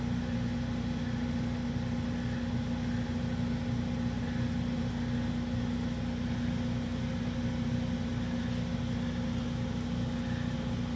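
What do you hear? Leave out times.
Black kitten purring steadily while being stroked, close to the microphone, over a constant low hum.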